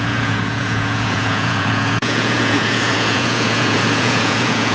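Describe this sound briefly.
New Holland TM165 tractor's six-cylinder diesel running steadily under load as it pulls a New Holland BigBaler 1290 big square baler through wheat straw, with the baler's machinery working along. The sound shifts abruptly a few times, and there is a rumblier stretch with some irregular knocks in the later part.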